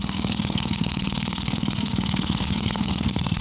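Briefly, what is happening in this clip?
1946 Maytag 72D twin-cylinder two-stroke engine running steadily just after being kick-started, held at an even speed by its governor.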